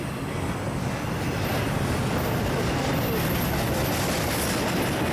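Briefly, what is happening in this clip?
Double-stack intermodal freight train passing close by.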